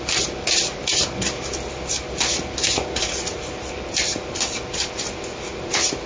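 A tarot deck being shuffled by hand: a faint, irregular run of short card flicks and taps.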